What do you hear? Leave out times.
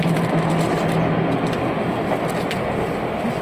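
JR Hokkaido KiHa 283 series diesel express train running away from the listener. Its engine drone and rolling noise fade steadily, with a few faint clicks from the wheels on the rails.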